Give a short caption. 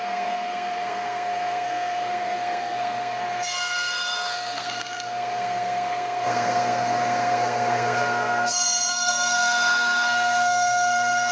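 Sliding table saw fitted with a dado blade, running steadily with a constant whine. Several times a wooden bar is pushed through it, each pass adding a louder rasping as the blade cuts a half-lap notch.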